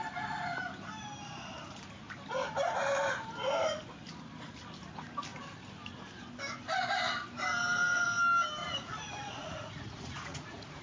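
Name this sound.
rooster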